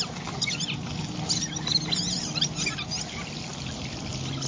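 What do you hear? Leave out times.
Water running from a garden hose over a raw whole chicken and splashing into a plastic tray as the bird is rinsed.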